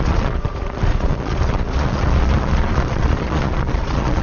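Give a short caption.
Strong gale, around 50 mph, buffeting the microphone and shaking a tent's fabric in a loud, continuous rush.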